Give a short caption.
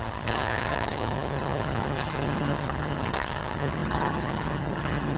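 Ice skate blades carving and scraping across the ice, picked up close by a camera on the skater. Several sharp clicks of a hockey stick striking a puck are heard over it.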